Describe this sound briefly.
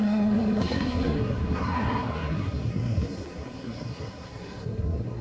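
Street traffic noise with engines running steadily.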